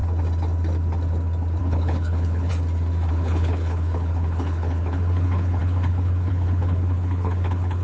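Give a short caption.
Diesel engine of a lifeboat launch-and-recovery tractor working under load while a lifeboat is hauled onto its carriage.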